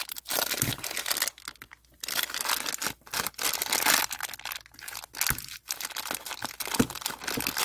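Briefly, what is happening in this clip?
Sealed plastic packet crinkling and crackling irregularly as hands pull and twist at it, trying to tear it open. It stops briefly a couple of times.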